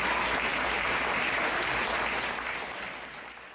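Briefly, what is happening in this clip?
Audience applauding steadily.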